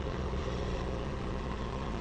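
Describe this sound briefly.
Türk Fiat 480 tractor's three-cylinder diesel engine running steadily.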